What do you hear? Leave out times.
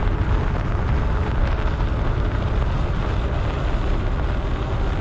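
Wind rushing over the microphone and wet tyres hissing on a rain-soaked road as an electric bike rides at speed.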